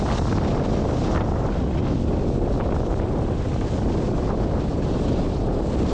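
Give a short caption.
Wind buffeting a GoPro 10 microphone on a ski pole during a fast downhill ski run: a loud, steady rumbling rush with no break.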